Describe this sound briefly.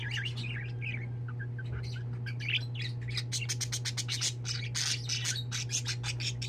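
Several budgerigars chirping and warbling together.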